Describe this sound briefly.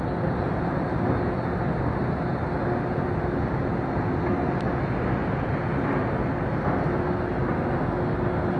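Steady rumble and hiss of an underground metro station.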